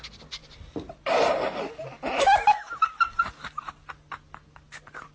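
A person snickering and laughing in short bursts about one and a half and two and a half seconds in, over a string of light clicks.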